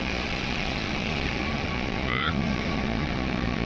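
A steady, even background noise with a faint hum, with a brief snatch of voice about two and a half seconds in.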